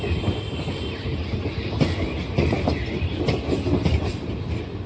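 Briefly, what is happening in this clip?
Indian Railways passenger coaches rolling past close by: a steady rumble with repeated clicking of the wheels over the rail joints.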